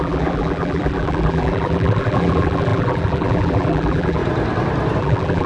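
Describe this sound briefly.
Janome 11000 embroidery machine running steadily as it stitches out a design in the hoop.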